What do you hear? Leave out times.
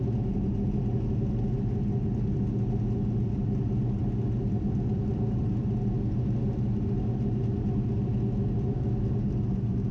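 Small-block V8 of a 358 dirt modified race car running steadily at a low, even speed, close to idle, with no revving.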